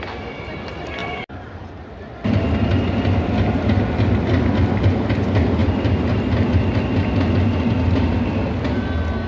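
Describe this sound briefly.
Japanese baseball outfield cheering section.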